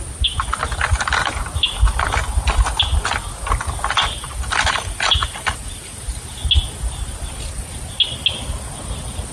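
Irregular small clicks and knocks of fishing tackle being handled in a boat as line and lure are worked with by hand, busiest in the first half.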